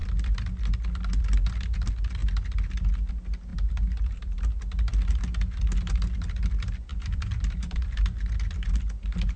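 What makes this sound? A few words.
keyboard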